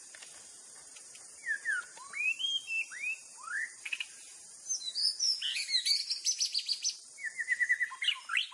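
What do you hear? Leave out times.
White-rumped shama (murai batu) singing two bouts of loud, varied whistled phrases with quick rising and falling notes.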